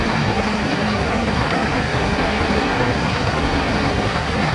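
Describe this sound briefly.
Fire engine's diesel engine idling steadily close by, a constant low hum with no changes.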